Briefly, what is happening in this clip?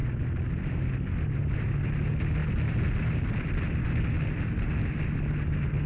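Motorcycle engine running under way, with heavy wind buffeting on the microphone.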